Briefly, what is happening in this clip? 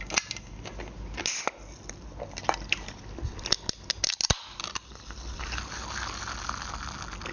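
Close-miked eating sounds: chewing, with many small clicks and taps of chopsticks and utensils.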